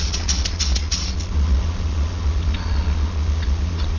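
Hair-thickening fiber spray ('strand maximizer') puffing in quick short bursts, about five a second, stopping a little over a second in. A steady low hum runs underneath.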